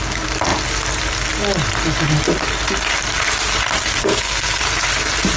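Pork pieces and chopped chili sizzling in oil in a frying pan as they brown, while a spatula stirs them. A few sharp clicks of the spatula against the pan, the loudest about half a second in and more near the middle.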